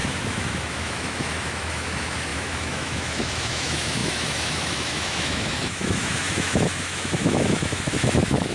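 Wind rushing and buffeting on the microphone of a moving vehicle, over a steady low hum; the buffeting gets heavier from about six seconds in.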